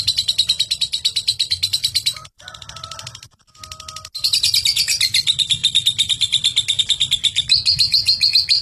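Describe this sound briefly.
Lovebird 'ngekek': a long, rapid chattering trill of high chirps run together.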